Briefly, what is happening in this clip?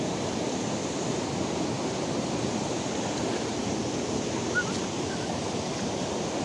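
A shallow rocky stream rushing over stones makes a steady water noise.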